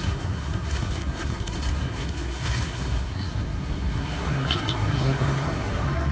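Cats crunching dry kibble on a tiled floor, faint scattered clicks over a steady low rumble.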